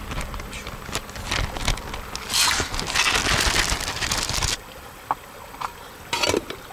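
Uncooked rice grains poured from a plastic bag into an aluminium mess tin, a pattering rush of grains lasting about two seconds. Then a few separate light clinks as the metal lid is fitted on.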